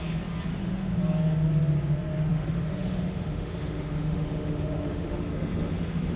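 Distant race car engines revving, their pitch slowly rising and falling, over a steady low hum.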